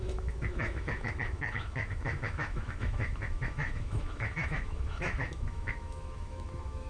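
Rubber squeaky pig toy squeaking in a rapid series, about four squeaks a second, as a dog bites and tugs at it.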